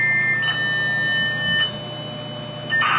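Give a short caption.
US Robotics Courier modem's speaker playing a dial-up handshake with the answering BBS modem.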